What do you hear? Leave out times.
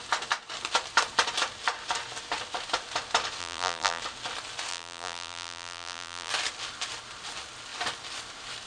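Wooden spatula chopping cooked sweet potato into ground turkey in a nonstick frying pan.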